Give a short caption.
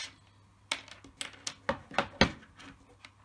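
Irregular clicks and light knocks from an iPhone 5 and its USB cable being handled and plugged into a laptop.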